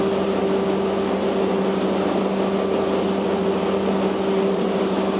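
Steady drone of a paddle-wheel ferry's machinery under way: a constant low hum over an even rushing noise.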